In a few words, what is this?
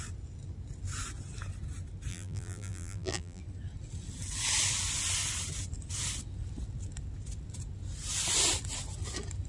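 scraping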